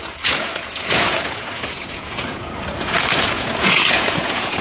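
Sugarcane leaves and their dry sheaths crackling and tearing as they are stripped from the stalk by hand, in a few short rustling bursts, the loudest near the end.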